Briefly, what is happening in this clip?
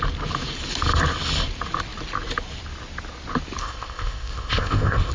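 Close handling noise: camouflage clothing rustling and the knocks and clicks of a camera tripod being swung round and adjusted.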